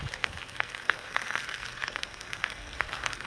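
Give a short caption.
Steady sizzling and crackling from sliced onions laid over hot stones in a cast-iron cauldron on a fire-heated hearth.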